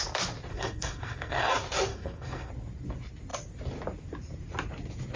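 Cardboard box lid being worked loose and slid up by hand: papery scraping and rubbing of cardboard on cardboard, loudest in one longer scrape about a second in, with a few short taps and ticks around it.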